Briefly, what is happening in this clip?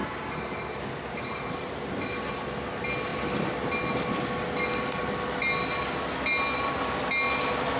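Freight locomotive horn sounding as the train passes close by.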